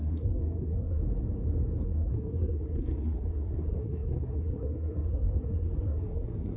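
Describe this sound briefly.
Steady road and engine rumble of a moving car, heard from inside the cabin, with a faint even hum running through it.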